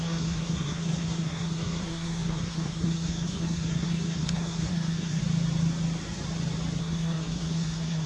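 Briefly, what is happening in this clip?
A steady low motor hum with an even hiss behind it.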